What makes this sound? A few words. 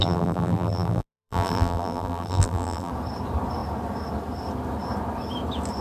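cricket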